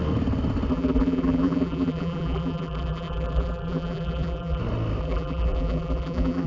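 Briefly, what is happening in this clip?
KTM off-road motorcycle engine running under changing throttle, its pitch rising and falling again and again as it revs up and eases off.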